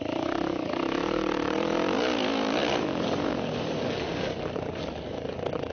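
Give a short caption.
Motocross bike engine revving hard and shifting up through the gears, heard from a helmet camera.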